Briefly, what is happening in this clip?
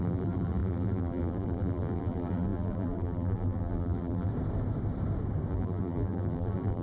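A tug's diesel engines running steadily under way, a loud drone with a steady hum, over the rush of water churned up along the hull.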